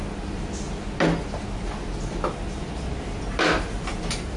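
Two sharp knocks, about a second in and again some two seconds later, with a faint click between: tableware and food containers being handled and set down on a table.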